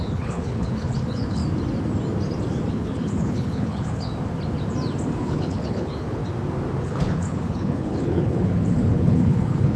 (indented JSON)
{
  "title": "Mountain blvd. sound",
  "date": "2010-03-17 04:45:00",
  "description": "Mountain blvd. ambience with dogs, birds, rooster, kids from day care, airplanes, cars and the bees in the cherry tree",
  "latitude": "37.79",
  "longitude": "-122.18",
  "altitude": "87",
  "timezone": "US/Pacific"
}